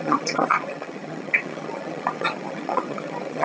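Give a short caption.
Mouth sounds of a person eating chicken curry and pav by hand: irregular wet clicks and smacks from chewing and lips.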